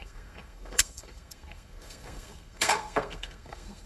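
Metal gates or hurdles being handled while setting up to load a livestock trailer: a sharp clank about a second in, and a louder clattering rattle about two and a half seconds in, among lighter knocks.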